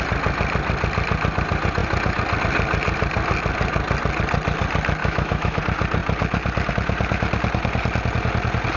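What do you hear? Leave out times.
Ursus C330 tractor's two-cylinder diesel engine running as the tractor drives, a loud, even, fast exhaust chug heard close to the exhaust stack.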